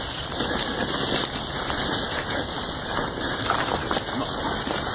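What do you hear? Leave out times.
Footsteps crunching through dry grass and leaf litter, with dry stems rustling against the legs: a steady crackling hiss.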